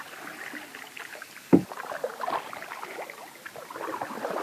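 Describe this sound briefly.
Canoe paddling: water splashing and dripping off the paddle blade in irregular strokes.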